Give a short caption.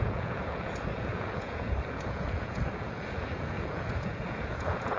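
Wind buffeting the microphone and tyre and road noise from an electric bike being ridden at speed, with scattered faint clicks and a few louder gusts.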